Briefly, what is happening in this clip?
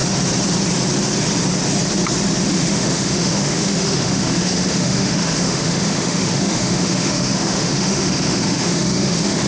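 Steady background hum with a faint high hiss and a few faint scattered ticks, with no distinct event.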